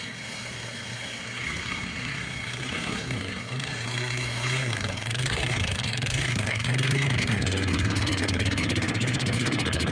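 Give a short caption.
ATV engine running as it plows snow with a front blade.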